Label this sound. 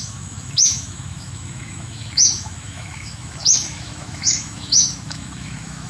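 bird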